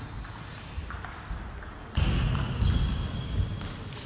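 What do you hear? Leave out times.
Table tennis rally: the ball clicking off the paddles and the table in a steady back-and-forth.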